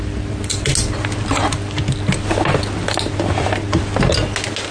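A handful of sharp clicks and snips from hand wire cutters working a short lead, taking off the damaged end of a broken connection. The loudest come about half a second in and again near the end.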